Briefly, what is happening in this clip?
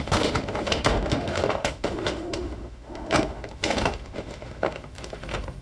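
Makeup products clicking and clattering against each other as they are rummaged through: an irregular run of small taps and knocks.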